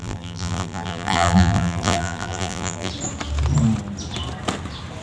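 Wrapping around a potted seedling being torn and peeled open by hand, giving irregular crinkling and sharp crackles, the loudest about one and a half seconds in.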